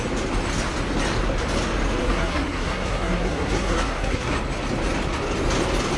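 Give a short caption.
KiwiRail freight wagons rolling past: a steady rumble of steel wheels on the rails, with repeated clicks as the wheels cross the rail joints.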